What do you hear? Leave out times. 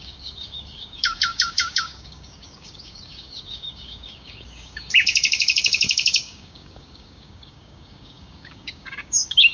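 Songbirds singing.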